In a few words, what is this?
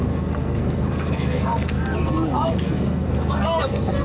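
boat engine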